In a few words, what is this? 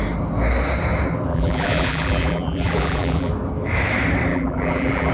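breathing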